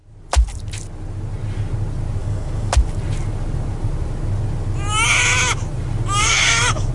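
Out of silence a low hum comes in with a sharp knock, and a second knock follows a couple of seconds later. Near the end come three short crying wails about a second apart, the last one with another knock.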